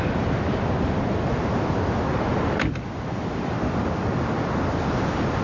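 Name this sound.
ambient noise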